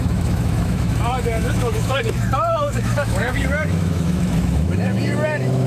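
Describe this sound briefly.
V8 muscle-car engines running at low speed side by side, a steady exhaust drone whose pitch shifts as they change speed.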